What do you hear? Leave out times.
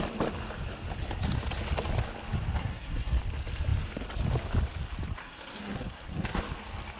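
Mountain bike rolling along a dirt trail, a steady rushing noise of tyres on the ground.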